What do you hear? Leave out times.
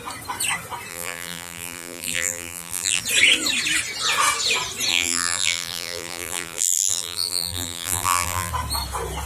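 A flock of caged budgerigars chirping and chattering.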